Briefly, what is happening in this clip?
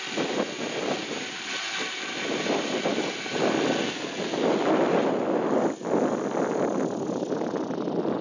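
Goblin 380 electric radio-controlled helicopter flying, its main rotor blades and motor whining.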